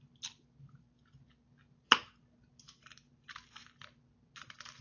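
Close-up mouth sounds of eating and drinking: soft wet chewing clicks and short sipping bursts through a plastic straw, with one sharp click about one and a half seconds in.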